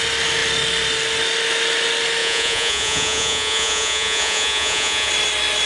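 Drill spinning a small wire brush against the rusty bottom of a cast iron skillet: a steady motor whine over the scratchy hiss of wire bristles scouring off rust that a vinegar soak has loosened. The motor's pitch shifts slightly a few times as the brush is pressed on and moved.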